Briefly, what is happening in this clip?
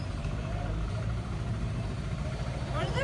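Vehicle engine idling close by with a steady low throb.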